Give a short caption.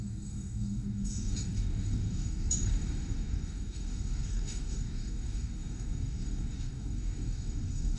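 A shop transfer table runs with a steady low hum while carrying a TTC CLRV streetcar across the floor.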